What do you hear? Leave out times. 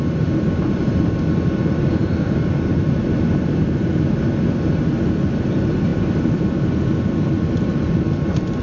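Steady cabin noise of a Boeing 737 Next Generation airliner climbing after takeoff: its CFM56 turbofans and rushing air make an even low roar, with faint steady whining tones above it.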